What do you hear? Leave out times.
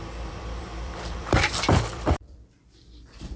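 Glass door shattering.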